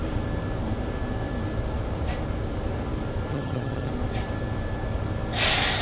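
Inside a Mercedes city bus: steady engine and road rumble with two faint clicks. Near the end comes a sudden sharp burst of compressed-air hiss, a pneumatic air release, that fades away over about a second.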